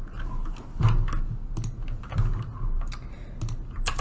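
Computer keyboard being typed on: scattered single keystrokes and short runs of taps at uneven intervals, over a faint steady low hum.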